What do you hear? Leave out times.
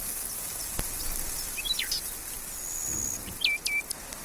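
Small birds calling, with scattered short chirps and whistles, over a steady low background noise.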